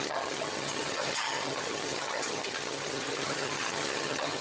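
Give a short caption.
King crab legs sizzling in garlic butter in a frying pan.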